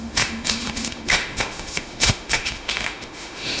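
Tarot cards shuffled and handled by hand: a quick, irregular run of card flicks and slaps.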